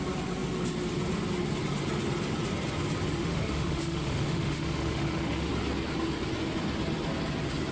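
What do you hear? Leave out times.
Train's diesel locomotive running close by.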